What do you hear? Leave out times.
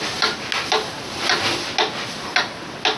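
Antique c1900 stag's head cuckoo clock ticking steadily.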